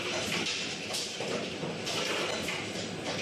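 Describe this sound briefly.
Automatic bottle capping machine and its conveyor running on a capsule bottle packing line: a steady mechanical clatter of many small clicks and knocks, with plastic bottles and caps rattling along.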